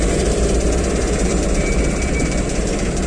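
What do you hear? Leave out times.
Road traffic heard up close.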